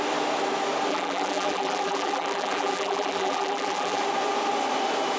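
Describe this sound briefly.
Waldrich Siegen WSD 1350 heavy-duty CNC lathe running while it turns a large steel roll: a steady machine hum with a constant whine from its drive.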